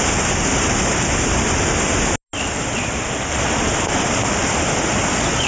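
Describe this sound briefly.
Rushing river water running over rocks, a steady noise.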